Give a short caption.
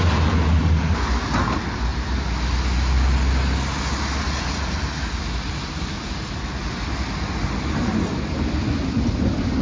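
City street traffic with vehicles passing in swells over a steady low hum, a short rising whine and a few sharp clicks.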